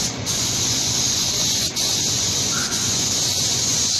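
Compressed-air paint spray gun hissing steadily while spraying paint onto a car bumper, cutting out briefly about three times as the trigger is let off between passes.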